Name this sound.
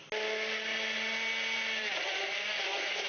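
blender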